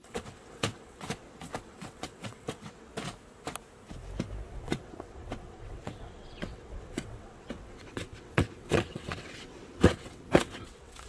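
Irregular sharp knocks of a long digging bar striking and breaking up hard sandy soil, a few a second, with the loudest strikes in the second half.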